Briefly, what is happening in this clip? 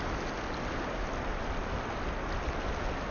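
Steady outdoor rush of wind and water: wind buffeting the microphone with a low rumble, over a constant hiss of moving water.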